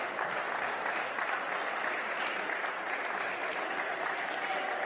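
Crowd of spectators applauding steadily, with some voices mixed in.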